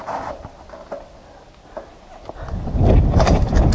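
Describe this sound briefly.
Mountain bike rolling down a rough dirt singletrack.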